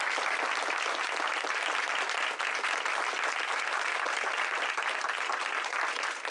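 Audience applauding: many people clapping at once, a dense, even patter of claps.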